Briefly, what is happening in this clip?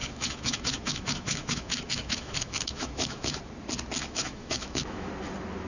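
A barbed felting needle stabbing again and again through wool into a burlap-covered felting base.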